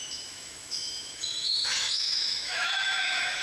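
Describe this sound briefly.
Indoor volleyball play: sharp hits of the ball.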